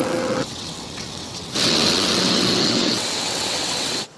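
Steady outdoor background noise with a low hum and wind, changing abruptly several times as short clips are cut together.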